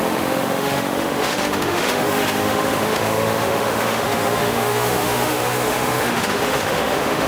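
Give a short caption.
Motorcycle engine running at a steady cruising speed under heavy wind noise on the microphone, its pitch easing slightly now and then.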